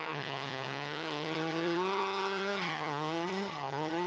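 Peugeot 205 Turbo 16 rally car's turbocharged four-cylinder engine revving hard, its pitch dipping and climbing back twice in the last second and a half.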